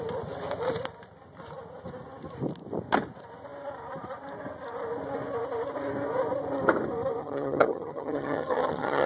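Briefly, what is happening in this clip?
Subaru Impreza's flat-four boxer engine running with a wavering, warbling whine on top, the new noise that the owner likens to a drowning puppy. It grows steadily louder.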